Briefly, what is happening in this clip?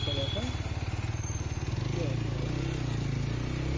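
Motorcycle engine running as the bike is ridden through a street, under a steady low rumble.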